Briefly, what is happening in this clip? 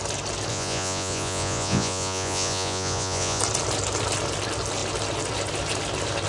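Beef curry in a masala gravy sizzling steadily in a wok.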